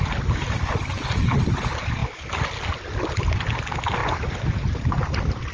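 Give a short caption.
Wind buffeting the microphone in uneven low gusts, over light splashing of shallow water as a man scoops water by hand.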